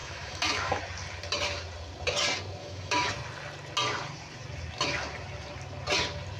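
Metal spatula stirring and scraping a stir-fry of shrimp, carrots and green beans around a metal wok, about one stroke a second, with the food frying underneath.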